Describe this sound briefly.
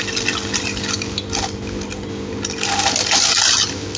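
Clear plastic packaging round a microphone pop filter crinkling and rustling as it is handled, in a few bursts.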